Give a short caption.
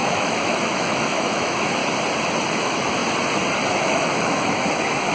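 Small waterfall pouring over a rocky cascade: a steady, even rush of falling water.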